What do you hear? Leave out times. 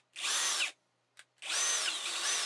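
FERREX Pro 40V brushless cordless combi drill run in about six short trigger bursts. Each burst starts and stops abruptly, and its high whine drops in pitch as the motor winds down.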